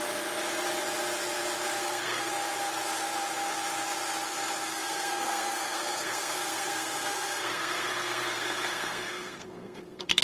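Disc sander running while a small block of curly maple is held against the spinning abrasive disc, grinding an angle onto it. The sanding stops about nine and a half seconds in, and is followed by a quick rattle of small wooden clicks as the tapered tusk is pushed into its mortise.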